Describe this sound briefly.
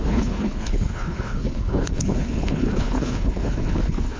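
Knolly mountain bike riding down a dirt singletrack: wind rushing over the microphone and the rumble of the tyres on dirt, with frequent small knocks and rattles from the bike over the rough trail.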